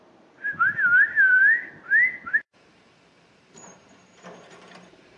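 A high warbling whistle that swoops up and down in pitch several times over about two seconds, then stops abruptly. After it there is only low room sound, with a faint thin high tone and a few light clicks.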